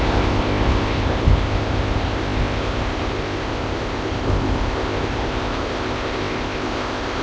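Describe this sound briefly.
Heavy sea surf washing and breaking against rocky cliffs, a continuous rushing noise, with gusty wind buffeting the microphone in low rumbles.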